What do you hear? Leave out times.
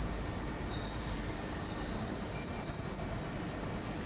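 Steady, high-pitched shimmering chirr that runs without a break.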